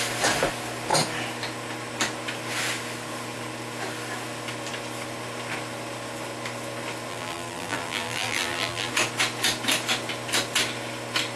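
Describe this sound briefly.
Hand ratcheting screwdriver clicking in runs as it drives toilet-seat hinge bolts.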